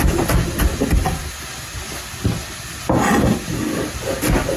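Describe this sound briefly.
Chef's knife slicing trimmed artichokes into thin strips on a wooden cutting board.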